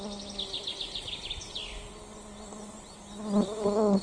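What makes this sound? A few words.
fly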